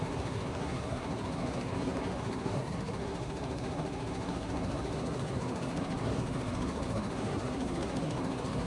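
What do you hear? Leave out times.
Multi-head computerised embroidery machine stitching onto velvet: a steady, loud, rapid clatter of needles under a low motor hum.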